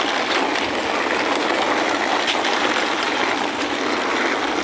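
Wheeled suitcases rolling over rough concrete, giving a steady, even rolling noise.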